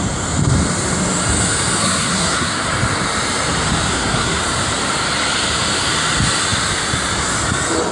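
Steam hissing steadily from an LMS Stanier Class 5 4-6-0 steam locomotive standing at the platform, cutting off suddenly near the end.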